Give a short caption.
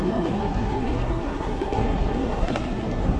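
Wind buffeting the microphone and tyres hissing on a rain-soaked road as an electric bike rides along.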